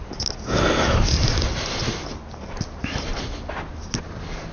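Footsteps in snow and phone handling noise: a soft rustle about a second in and three sharp clicks, one near the start and two near the end.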